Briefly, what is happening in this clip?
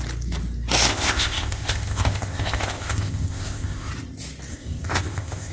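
Dry powdered mix being scooped from a sack into a bucket, with the sack crinkling and rustling and the powder scraping in irregular strokes throughout, over a steady low hum.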